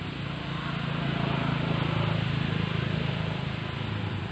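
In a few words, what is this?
background noise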